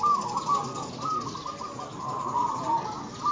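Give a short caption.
Many caged zebra doves (perkutut) cooing together, their rolling coo phrases following one another and overlapping almost without a break.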